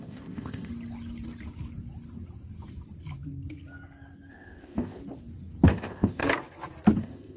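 A wooden paddle working a small wooden boat through river water, with three sharp knocks about six to seven seconds in. Under it runs a long, steady pitched call in the background.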